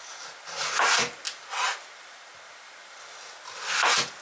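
Household handling sounds: a short rub ending in a sharp knock about a second in, followed by two lighter knocks, then another rub and knock near the end.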